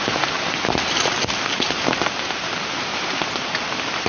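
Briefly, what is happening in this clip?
Steady rain falling, with many sharp, irregular drop hits close by over the continuous hiss.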